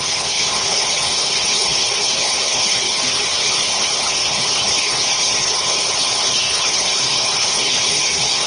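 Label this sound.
vacuum cleaner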